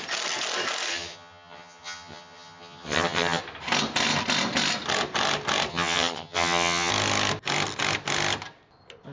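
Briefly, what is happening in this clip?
Power tool running in rapid hammering bursts with short pauses, driving the bolts on an exhaust clamp.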